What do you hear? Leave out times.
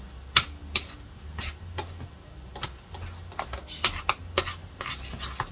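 A spoon clicking and scraping against a stainless steel saucepan as mashed potato is mixed, in quick, irregular taps over a low steady hum.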